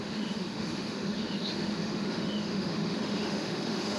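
Train coming from a distance: a steady low hum from the locomotive that slowly grows louder. Short high chirps repeat every second or so over it.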